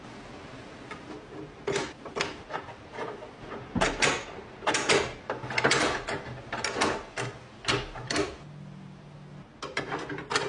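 Steel lock parts clicking and clacking as they are handled and fitted into a box lock's steel case: a run of short, sharp metal clicks, busiest in the middle and again near the end.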